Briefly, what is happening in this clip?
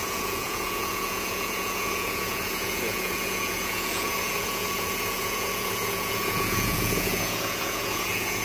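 Cab noise of a bus with a 350 small-block Chevy V8 on the move.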